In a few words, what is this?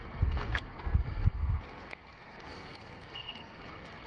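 footsteps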